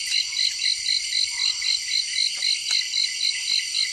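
Dense night chorus of insects, a steady high-pitched shrill with one call pulsing about four times a second, and a few faint ticks.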